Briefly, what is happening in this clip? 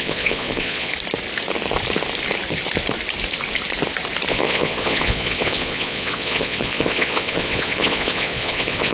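Rain falling steadily: a constant hiss with many distinct, sharp drop impacts close by.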